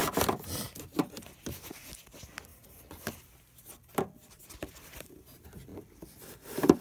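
Hands working the under-hood retractable work light and its cord back into the housing: rubbing and scraping with irregular small clicks, and two sharper knocks near the end.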